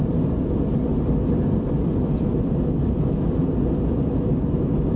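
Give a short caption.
Steady cabin noise inside a jet airliner in cruise: engines and rushing air, deep and even, with a faint steady hum.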